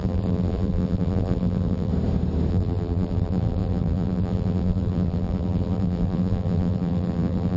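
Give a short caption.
Race car's engine, heard from inside the car, running at steady high revs.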